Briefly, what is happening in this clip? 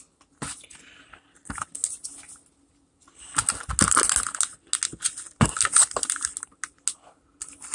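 Plastic card sleeve crinkling and rustling in gloved hands, in scattered bursts with sharp plastic clicks, as a trading card is fitted into a magnetic card holder.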